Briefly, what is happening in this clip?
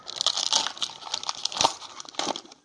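Foil wrapper of a 1995 Upper Deck SP Motorsports card pack being torn open and crinkled by hand, a run of irregular crackles.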